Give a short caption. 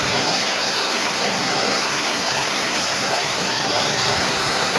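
Shallow mountain stream flowing steadily over rocks and gravel, a continuous even sound of running water.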